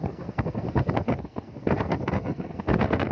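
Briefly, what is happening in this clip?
Wind rushing and buffeting the microphone held at the open window of a moving passenger train, in uneven gusts, over the train's running noise.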